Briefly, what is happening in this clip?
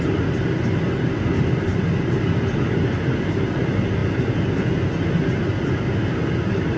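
CNC lathe running with its spindle turning, a steady machine hum with a few held tones.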